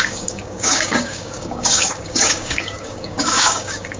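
A bare hand mixing raw chicken pieces with sliced onion, ground spices and salt in a steel bowl: wet mixing sounds in irregular short strokes, roughly two a second.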